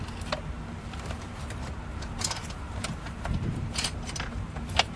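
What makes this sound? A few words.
cordless drill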